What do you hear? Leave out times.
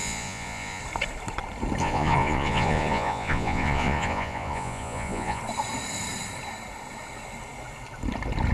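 Scuba regulator breathing heard underwater.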